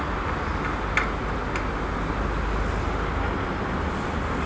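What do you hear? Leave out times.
Jet airliner engines running, heard as a steady rushing noise with a low rumble.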